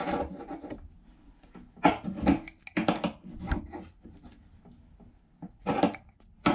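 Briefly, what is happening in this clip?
An adjustable spanner working on the bolts and the inlet pipe fitting under a toilet cistern: a busy run of metal clicks, knocks, scrapes and rubbing as the fittings are tightened.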